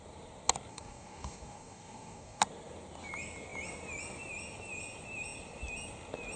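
Two sharp clicks about two seconds apart, then a faint bird call: a rapid series of short chattering notes, about three a second, lasting roughly three seconds.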